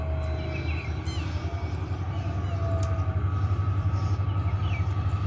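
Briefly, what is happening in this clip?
WDG4 diesel-electric freight locomotive.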